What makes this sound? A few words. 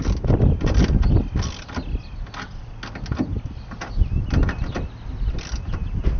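clamp hardware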